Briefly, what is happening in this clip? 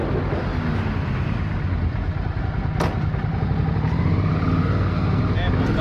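Mini Cooper S engine running steadily as the car moves off.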